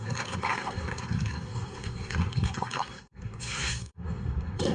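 Water poured into a cast iron kazan, splashing and sloshing inside the pot, then tipped out and splattering onto gravel. A single sharp knock near the end is the loudest sound.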